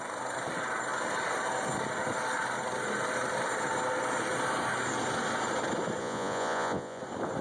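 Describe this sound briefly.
Helicopter hovering close overhead: a steady, loud rush of rotor and turbine noise with a fast, even rotor beat.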